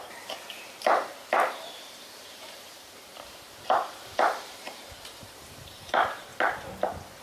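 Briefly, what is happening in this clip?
Kitchen knife cutting peeled tomatoes on a wooden cutting board: irregular sharp knocks as the blade strikes the board, often two or three in quick succession, with short pauses between.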